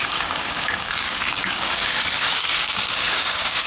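Minced goat meat (mutton keema) in thick sauce sizzling in a pan as it is stirred with a spatula, with two short sharp clicks in the first two seconds. The sizzle gets louder after about two seconds. The mince is cooked through and nicely browned.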